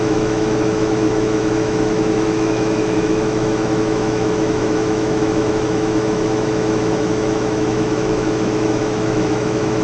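Steady electrical hum of running equipment: two low, even tones over a constant hiss, unchanging throughout.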